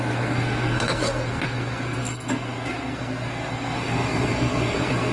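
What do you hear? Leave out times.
Pot lid clinking against a cooking pot as it is handled and set in place.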